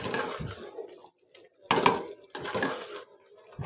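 A large spoon stirring chicken and tomatoes in a karahi, in about three strokes with short pauses between them.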